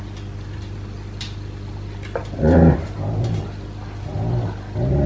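Dogs play-fighting: one dog growls in four short grumbling bursts starting about halfway in, the first the loudest.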